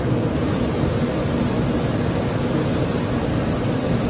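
Steady cockpit noise of an Embraer 175 airliner on final approach: an even rumble and rush of airflow and engine noise, mostly low, with a faint steady hum.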